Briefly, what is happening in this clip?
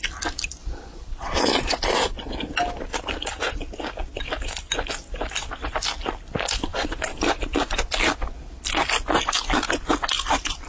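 Close-miked eating: crisp crunching and chewing mouth sounds in quick clicks.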